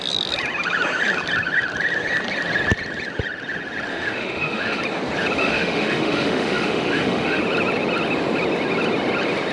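Spinning fishing reel whirring as line is wound in over breaking surf. It makes a steady high whine for the first few seconds, then a broken, wavering whine. Two sharp clicks come about half a second apart near the middle.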